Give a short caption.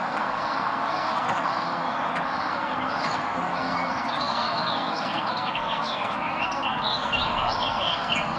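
Outdoor ambience of birds chirping and singing over a steady background rush.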